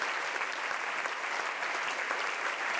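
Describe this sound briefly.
Audience applauding steadily: a dense, even mass of hand claps.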